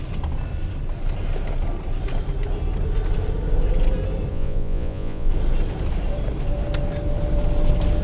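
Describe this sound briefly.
Van cabin noise while driving: a steady low engine and road rumble.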